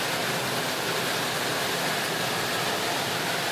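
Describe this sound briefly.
Heavy tropical rain pouring onto clay-tiled roofs and dense leafy foliage: a loud, steady, unbroken rush.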